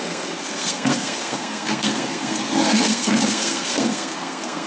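Metal baking tray being slid into an oven, knocking and scraping against the oven's rails and door: about five sharp clanks spread over a few seconds, over a steady background hiss.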